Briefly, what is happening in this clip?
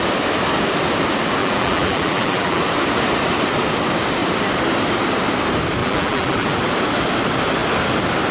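Kegon Falls, a waterfall almost 100 metres tall, heard as a steady, even rush of falling water with no pauses or changes.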